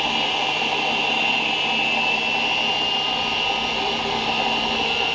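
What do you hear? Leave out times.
RC helicopter's motor and rotor running at a constant speed: a steady high whine over an even rushing noise.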